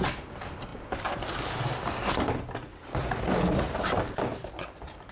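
Cardboard packaging being handled: box flaps lifted and folded back and an inner cardboard box slid out, giving irregular scraping, rustling and knocks.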